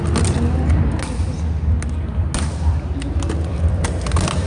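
Laptop being broken underfoot by sneakers: a few sharp cracks and snaps of its plastic case, the loudest about two and a half seconds in.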